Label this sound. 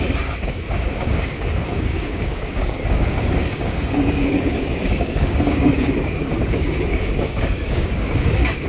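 train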